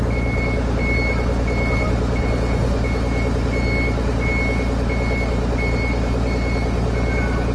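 Reversing-style warning beeper sounding evenly spaced high beeps, about one and a half a second, over a heavy diesel engine running steadily.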